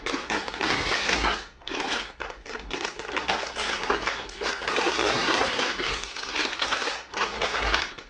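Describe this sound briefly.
Plastic bag and packaging crinkling as vacuum-sealed packs of liver are handled, with a few soft thunks as the packs are set down on a wooden cutting board.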